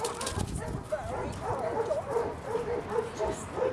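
Several dogs whining and yipping in short, overlapping calls that rise and fall in pitch.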